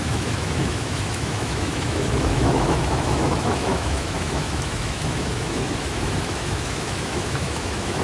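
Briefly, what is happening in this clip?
Steady rain with low rolling thunder underneath.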